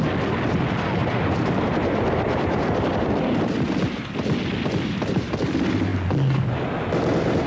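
Battle gunfire: several rifles firing rapid shots that run together without a break.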